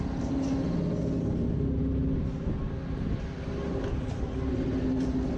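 Hurricane carnival ride in motion, heard from a swinging car: a steady rush of wind on the microphone over a low rumble, with a machinery hum that shifts in pitch now and then.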